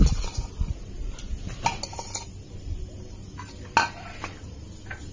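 Metal spoon stirring soft chocolate in a glass bowl, with a few sharp clinks of spoon against glass. There are low thumps of handling right at the start.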